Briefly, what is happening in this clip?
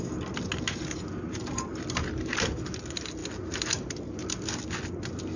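Metal clinks and clanks of black chimney pipe sections being handled and fitted together, scattered over a steady low hum.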